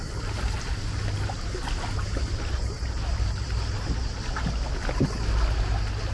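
A steady low rumble with faint scattered ticks and one short thump a little after four and a half seconds in.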